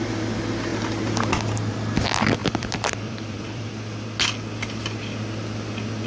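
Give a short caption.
Plastic DVD case being handled and opened.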